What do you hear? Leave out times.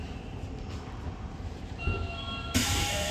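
Tokyo Metro 8000 series subway train braking into a station, heard from inside the car.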